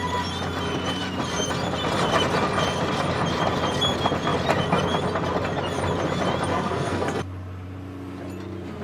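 Heavy machinery running with a steady low hum under a loud metallic clatter and high squeals. The clatter cuts off abruptly about seven and a half seconds in, leaving only the hum.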